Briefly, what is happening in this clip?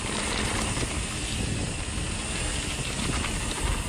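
Wind buffeting the microphone over the steady rumble of mountain bike tyres rolling fast on a dirt trail, with scattered clicks and knocks throughout.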